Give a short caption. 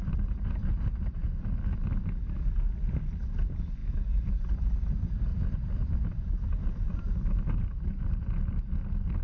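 Onboard sound of a small electric Power Racing Series car at speed: a loud, steady low rumble of wheels, frame rattle and wind buffeting the camera's microphone.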